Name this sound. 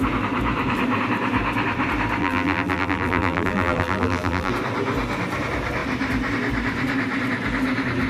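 model train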